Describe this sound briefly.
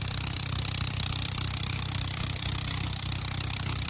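Nine-cylinder Gnome Monosoupape rotary engine of a Fokker E.III reproduction being started by hand-swinging the propeller: a few ragged firings.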